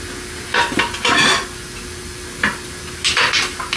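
Sharp metallic clinks and clanks in a few separate bunches as a wrench bar is worked on the crankshaft bolt of a seized Buick 455 V8. The seized crank turns just a bit one way and stops.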